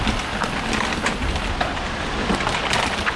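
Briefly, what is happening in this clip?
Mountain bike riding down a dirt trail, with the suspension shock locked out: wind buffeting the microphone and tyres rolling over dirt, with many sharp clicks and rattles from the bike over bumps.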